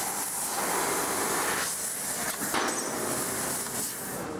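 Fiber laser cutter cutting 1.5 mm stainless steel sheet: a loud, steady hiss from the cutting head's gas jet and cut, dropping briefly about three times.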